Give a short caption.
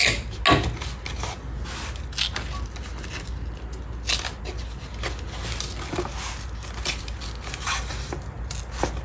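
Self-adhesive sandpaper being torn and pulled apart by hand.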